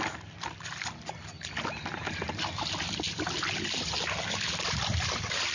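Irregular splashing and sloshing of bare feet and hands in shallow muddy water, with a sharp knock just after the start as a catfish is thrown into a plastic bucket.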